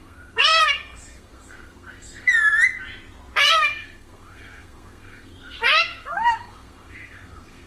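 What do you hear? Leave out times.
Indian ringneck parakeet calling.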